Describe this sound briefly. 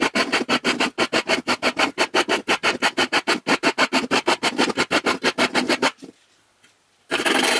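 Small high-speed rotary tool (Dremel-type) cutting into the thin sheet-metal rim of a 5-litre beer keg to free its lid.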